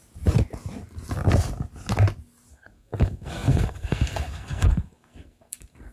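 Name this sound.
rustling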